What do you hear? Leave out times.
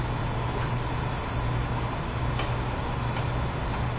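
Steady low electrical hum and hiss from the recording microphone, with faint irregular ticks from a pen stylus tapping on a writing tablet while words are written.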